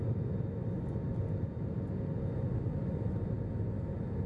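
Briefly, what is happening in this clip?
Airbus A320's IAE V2500 turbofan engines heard from the cabin beside the wing, spooling up.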